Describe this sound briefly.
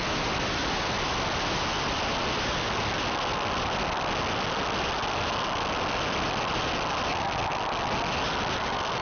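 Arena crowd during a high bar routine.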